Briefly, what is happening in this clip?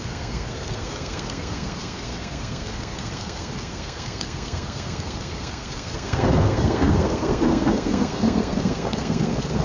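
Steady rain with two rolls of thunder.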